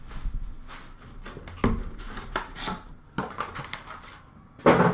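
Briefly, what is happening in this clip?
Hands handling and opening cardboard trading-card boxes: a dozen or so scattered knocks, taps and cardboard scrapes, with quiet gaps between.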